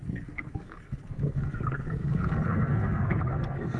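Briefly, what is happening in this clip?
Scuba regulator breathing underwater.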